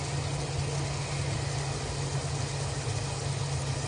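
Oil sizzling steadily in a pot of frying chopped tomatoes and spice powders, as an even hiss over a steady low hum.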